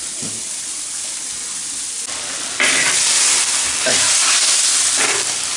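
Pork belly and sauerkraut in a large iron wok, bubbling with a steady hiss, then, about two and a half seconds in, a sudden louder sizzling as a spatula stirs and scrapes the food around the hot wok.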